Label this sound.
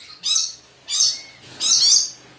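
parrot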